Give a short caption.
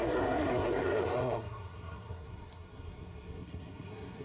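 Passing CSX diesel freight train.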